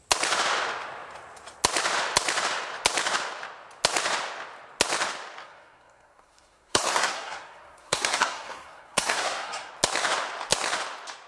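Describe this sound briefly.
Gunshots fired one at a time at an uneven pace, about eighteen in all, each sharp crack trailing off in a long echo.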